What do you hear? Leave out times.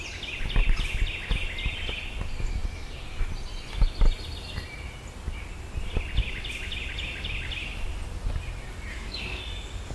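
Outdoor ambience.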